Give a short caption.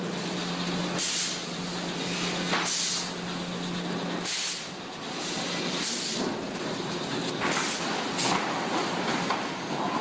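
Hardwood sawmill board-handling line running.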